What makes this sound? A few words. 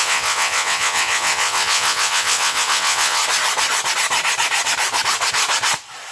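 sandpaper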